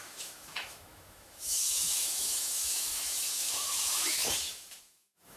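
A fabric tablecloth being spread over a tabletop and smoothed by hand, rustling and sliding in a steady hiss for about three seconds before it fades. A few faint knocks come before it.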